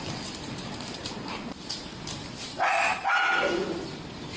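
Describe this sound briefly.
Dogs play-fighting, barking in about four short bursts.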